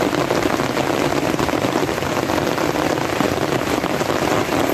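Hard rain falling, a loud, steady, dense patter of drops.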